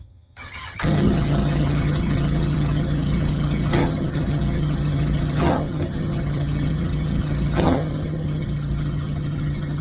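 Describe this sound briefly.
Benelli 502C's 500 cc parallel-twin engine idling steadily through a MIVV de-cat exhaust.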